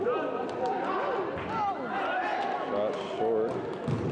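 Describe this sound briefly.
A basketball dribbled on a gym floor, with repeated bounces and thuds, under a constant mix of indistinct voices from players and spectators echoing in the gym.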